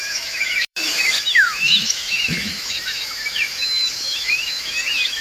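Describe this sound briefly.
Many small birds chirping and twittering over a steady high hum.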